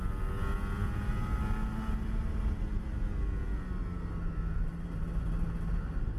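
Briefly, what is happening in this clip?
Kawasaki Ninja RR two-stroke single-cylinder engine with an Eighty Racing aftermarket exhaust, running under way.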